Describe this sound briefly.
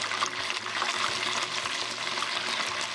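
Karaage chicken pieces deep-frying in a stainless pot of hot oil.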